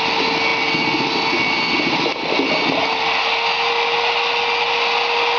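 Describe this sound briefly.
Corded electric drill with a mixing rod running steadily at a constant speed, churning wet render in a plastic bucket.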